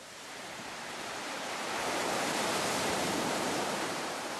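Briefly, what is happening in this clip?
Ocean surf on a beach.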